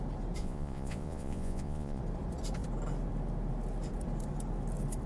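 Airbus A380 cabin noise in cruise flight: a steady low drone of airflow and engines, with a few faint light clicks.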